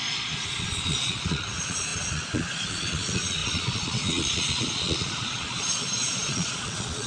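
Aircraft turbine engines running: a steady high whine and rush, with an uneven low rumble underneath.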